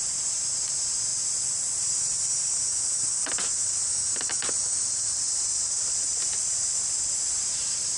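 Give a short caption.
Steady high-pitched chorus of insects.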